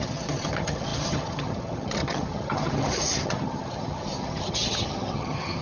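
Scattered sharp clicks and short rustles from a mule deer buck feeding close by, the loudest click about two seconds in.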